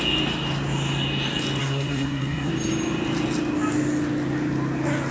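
Steady low hum of a running engine, with a faint high whine over it through the first half.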